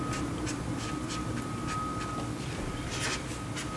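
Black marker drawing on paper: a run of faint short scratchy strokes as the tip moves across the sheet, over a faint steady high tone.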